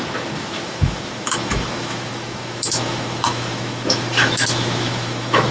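Computer mouse clicks: a dozen or so short, sharp clicks at irregular intervals, some in quick pairs, over a faint steady hum.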